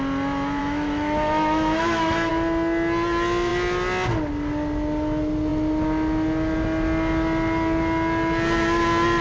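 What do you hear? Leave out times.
Porsche Cayman race car's flat-six engine at full throttle, heard from inside the cockpit.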